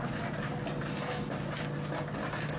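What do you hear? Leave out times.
Pancake batter being stirred by hand in a plastic mixing bowl.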